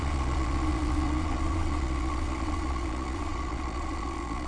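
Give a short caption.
Vintage 1 hp Westinghouse single-phase capacitor-start induction motor started across the line, with no current limiter.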